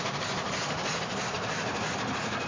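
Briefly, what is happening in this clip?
ČSD class 464.2 steam locomotive 464.202 'Rosnička' working a passenger train past.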